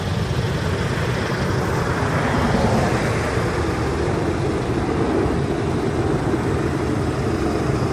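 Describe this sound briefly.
Road traffic noise.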